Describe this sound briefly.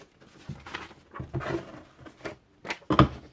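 A sheet of paper and the cardboard box insert being handled: irregular rustling, sliding and scraping.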